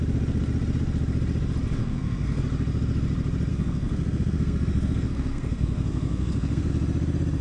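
Honda Africa Twin's parallel-twin engine running steadily as the motorcycle is ridden along a rough dirt trail.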